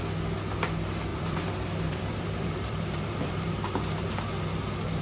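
Mushrooms sizzling steadily as they fry in oil in a pan, with a steady low hum underneath.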